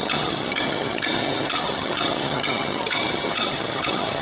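Struck percussion keeping a steady beat for a traditional Mangyan dance: short, sharp ringing clicks, about two a second, evenly spaced.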